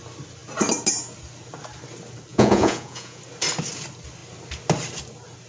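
Metal slotted spoon clinking and scraping against a stainless steel stockpot while stirring a pot of soup: several separate knocks, the loudest a little under three seconds in.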